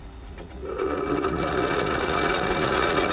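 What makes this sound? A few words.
refrigerator fan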